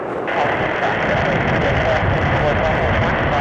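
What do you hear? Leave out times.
Twin General Electric F414 turbofan engines of two F/A-18F Super Hornets running up and taking off on afterburner.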